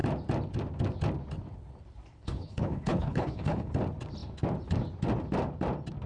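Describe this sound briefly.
A wooden pestle pounding in a wooden mortar, crushing ingredients for a sauce.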